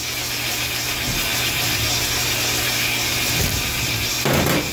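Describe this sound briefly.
Burgers and eggs sizzling steadily on a flat-top griddle. A few sharp knocks and clatters of handling come over it.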